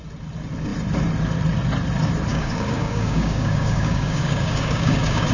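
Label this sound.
tractor engine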